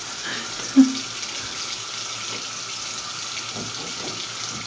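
Bathroom sink tap running steadily, an even hiss of water, with a brief voice sound about a second in.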